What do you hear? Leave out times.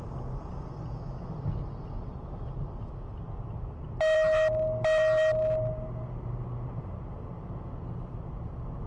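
Steady road and engine rumble of a moving car.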